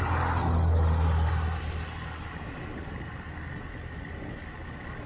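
A motor vehicle passing close by on the road: engine rumble and tyre rush swell up about a second in and fade by two seconds. Steady wind and road noise runs underneath.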